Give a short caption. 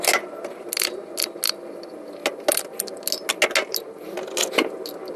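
Die-cast metal foot switch being handled and opened: a run of irregular small metal clicks and clinks as its casing and parts are worked apart.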